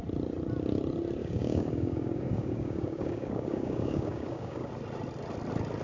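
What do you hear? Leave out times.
Engine and road noise of a moving vehicle, recorded on board, running steadily along a highway.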